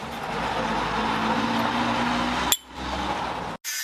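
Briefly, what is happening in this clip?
Angle grinder with a thin cutting disc cutting through the steel body and spring seat of a car shock absorber: a steady, high-pitched grinding over the latter part. Before it come a few knocks and a rising machine noise.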